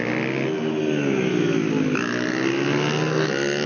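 Motorcycle engine revving as a bike rides around the lot, its pitch rising and falling several times.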